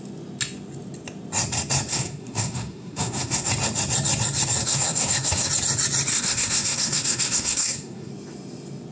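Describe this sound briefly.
Steel blade of a Kizer Fighter folding knife (154CM steel) rubbed rapidly back and forth on a well-worn DMT Extra Coarse diamond sharpening plate: a fast, rhythmic scraping rasp in two long runs with lighter strokes between them.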